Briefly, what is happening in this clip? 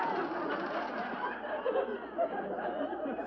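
Studio audience laughing.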